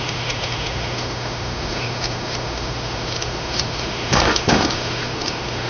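Small metal clicks and clinks of a nut and washer being handled and run onto a threaded rod by hand, with two sharper metallic clinks close together a little past the middle.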